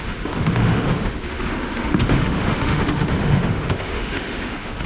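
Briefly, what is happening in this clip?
Mountain bike riding fast down a dirt singletrack: tyres crunching and crackling over packed dirt and small stones, the bike rattling over bumps, with wind rumbling on the microphone.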